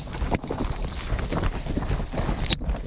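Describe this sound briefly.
A harness-mounted camera on a running hunting dog: dry weeds and brush scraping across the camera and the dog, over a steady low rumble of wind and jostling on the microphone. A few sharp knocks stand out as stems and branches strike the camera.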